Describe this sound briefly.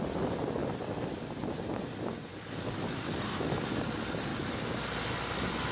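Steady road noise from a vehicle driving through city traffic, with wind rushing over the microphone. The engine sounds of passing traffic swell and fade now and then.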